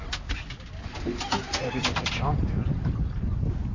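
Wind buffeting the microphone on an open boat, a steady low rumble. Over it comes a quick run of sharp clicks and knocks in the first two and a half seconds, with some low indistinct voices.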